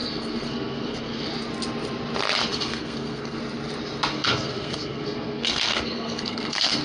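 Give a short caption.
Construction noise in the background: a steady machine hum with about five sharp knocks or bangs at irregular intervals.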